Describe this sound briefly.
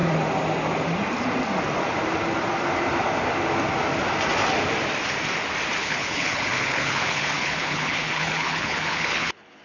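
Electric trams passing on wet rails in the rain: a steady rush of wheels, tyres and rain, with the traction motors' whine gliding up and down in pitch.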